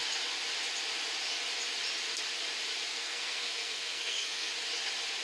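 Steady background hiss with a faint hum underneath, and a single small click about two seconds in.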